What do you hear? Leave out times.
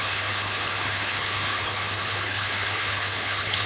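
Chopped red onion and garlic sizzling steadily in olive oil in a stainless steel sauté pan, over a steady low hum. A few faint taps.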